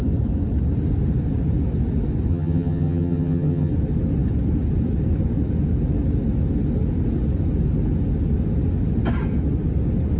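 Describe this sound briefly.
Airbus A321 airliner's steady low rumble of engines and airflow on its way in to land.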